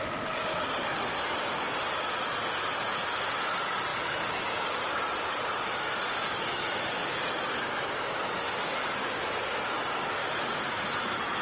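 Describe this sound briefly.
Class 189 electric locomotive hauling a container freight train past.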